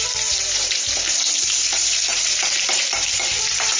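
Chopped garlic and green chillies sizzling in hot oil in a steel wok, a steady hiss with many small crackles and pops.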